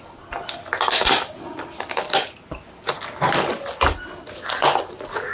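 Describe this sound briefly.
Plastic shrink-wrap crinkling and tearing as it is peeled off a cardboard box, in irregular crackles and rustles.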